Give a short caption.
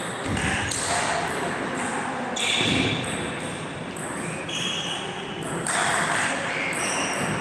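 Table tennis balls clicking off bats and tables in rallies, echoing in a large hall.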